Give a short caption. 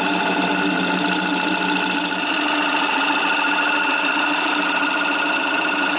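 Wood lathe spinning an oak blank.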